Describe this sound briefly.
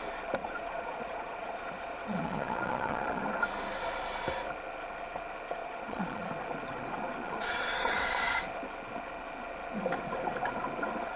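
Scuba diver breathing through a regulator underwater.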